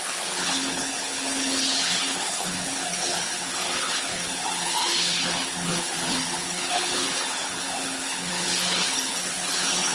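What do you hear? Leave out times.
Blade mCP X brushless micro collective-pitch RC helicopter in flight.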